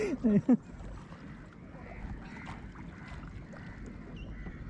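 A short loud call or shout from a voice in the first second, then faint, steady background noise with soft, indistinct sounds.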